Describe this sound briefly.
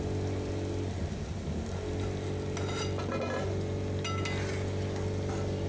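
Shankarpali dough pieces frying in hot oil with a soft sizzle, while a steel slotted spoon scrapes and clinks now and then against the aluminium pan and the plate as pieces are lifted out to drain.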